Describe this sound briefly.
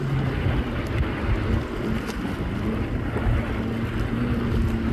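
Watercraft engines running on the open water.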